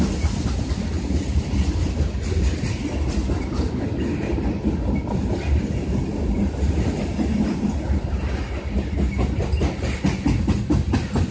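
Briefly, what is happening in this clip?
Freight train cars rolling past close by, tank cars and lumber-laden centerbeam flatcars, with a steady rumble and a rapid clickety-clack of wheels over the rail joints.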